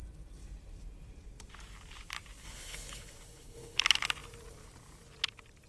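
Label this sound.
freight train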